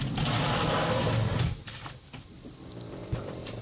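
Scratchy rustling handling noise for about a second and a half, ending in one sharp click, then only a few faint ticks.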